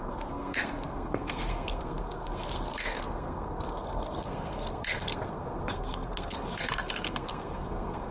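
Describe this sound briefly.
Wire cutters snipping and pulling steel binding wire off a roasted whole lamb.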